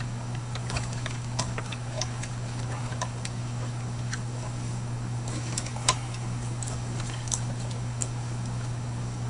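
Scattered light clicks and taps of fingers and the hard drive against the metal drive bracket inside an open desktop PC case, as the drive is pushed back in its bay. Under them runs a steady low hum.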